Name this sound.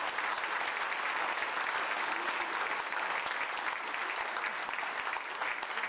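crowd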